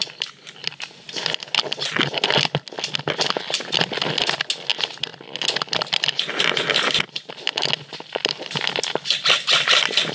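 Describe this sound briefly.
Airsoft guns firing: a dense, irregular clatter of sharp clicks in bursts, over steady rustling.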